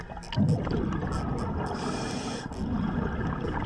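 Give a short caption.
Scuba diver breathing underwater through an Atomic regulator.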